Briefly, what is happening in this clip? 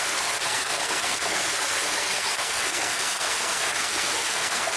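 Small waterfall pouring steadily into a rock pool: a constant rush of water whose tone shifts slightly a few times.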